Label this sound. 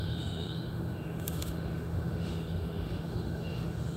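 birds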